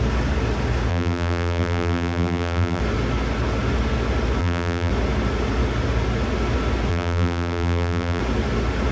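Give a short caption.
Steady room noise: an even hiss with a low hum underneath and no distinct events.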